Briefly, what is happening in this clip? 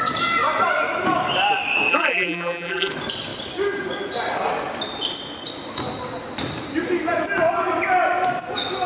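Basketball game on a hardwood court: a ball bouncing as it is dribbled, short high squeaks of sneakers, and players' voices echoing in a large gym.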